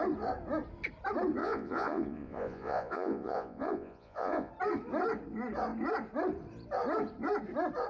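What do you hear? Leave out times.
A dog barking in rapid, continuous strings, with a few short breaks.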